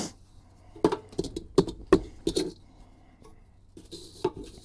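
Light metal knocks, taps and scrapes, with a brushing hiss at the start and again near the end, as ash is cleaned out of the ash pan under a Char-Griller Akorn kamado grill.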